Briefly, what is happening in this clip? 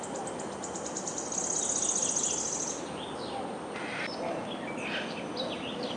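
Assorted birds chirping and calling: many short high chirps and several descending whistled call series, over a steady background hiss of ambient noise.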